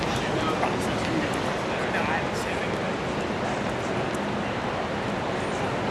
Lexington Ave, New York, NY, USA - Midtown Walk
Walking around Lexington Avenue.